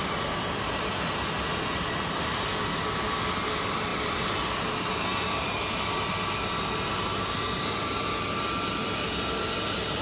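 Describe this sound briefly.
Airbus A330-200's turbofan engines running at idle as the airliner taxis slowly onto its stand: a steady jet whine over a rumble.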